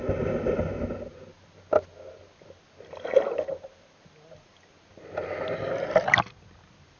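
Water sloshing and gurgling against a small boat's hull, heard muffled from an underwater camera: three bursts about a second long, with a sharp knock about one and a half seconds in.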